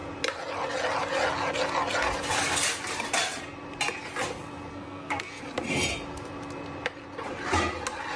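Metal spoon stirring and scraping a tomato-onion masala frying in oil in an aluminium pan, clinking against the pan's side now and then, over a steady hum.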